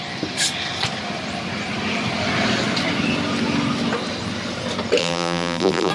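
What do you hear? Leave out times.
A hammer driving nails into a plywood hull panel.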